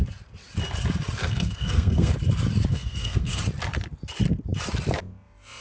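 Axial Deadbolt RC rock crawler's electric motor and gears whining as it climbs rocks, a high note coming and going, with tyres scrabbling and knocking on stone; it stops about four and a half seconds in.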